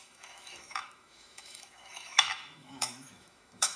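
Kitchen knife slicing through black gulaman (grass jelly) and knocking against the bottom of a glass baking dish: about five sharp clicks at irregular intervals, the loudest a little past halfway.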